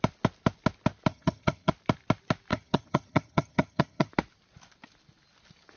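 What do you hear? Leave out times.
Rapid, even chopping.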